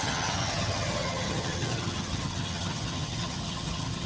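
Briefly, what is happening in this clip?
C6 Corvette Z06's 7.0-litre LS7 V8, fitted with aftermarket heads and cam, making a full-throttle chassis-dyno pull. It idles.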